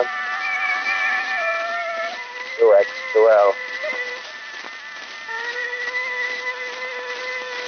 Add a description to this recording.
compilation from various sounds, related to or important for the maps project